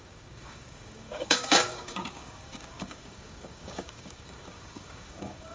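Red plastic lid being put on a large glass jar and screwed shut: two sharp knocks of plastic on glass about one and a half seconds in, then a few lighter clicks as the lid is pressed and turned.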